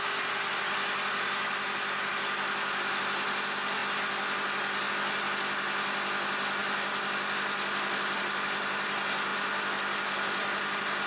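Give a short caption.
Milling machine spindle running as an end mill side-cuts the edge of a metal bar, with flood coolant spraying on the cut.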